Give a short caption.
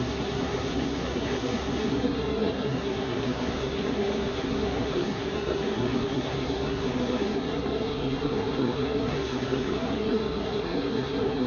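Airbrush spraying test passes of a lightened paint mix: a hiss of air that stops and starts several times, over a steady machine hum.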